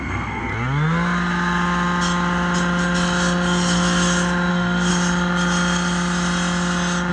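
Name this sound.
rotary saw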